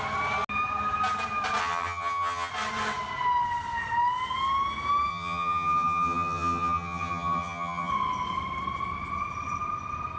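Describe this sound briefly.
FDNY fire engine siren wailing.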